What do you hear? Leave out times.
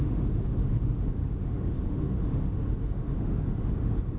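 Steady low rumble of a car driving on a winding mountain road, road, engine and wind noise heard from inside the cabin.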